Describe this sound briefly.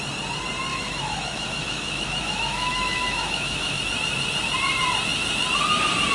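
A Class 350 Desiro electric multiple unit pulling away and accelerating. Its electric traction equipment gives a steady high whine with repeated rising-and-falling tones, and the sound grows gradually louder as the train moves past.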